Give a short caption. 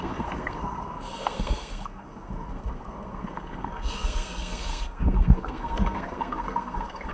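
Scuba diver breathing underwater through a regulator.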